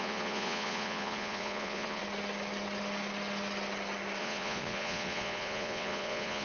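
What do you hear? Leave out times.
Mosquito Air ultralight helicopter's two-stroke engine and rotor running steadily in a low hover.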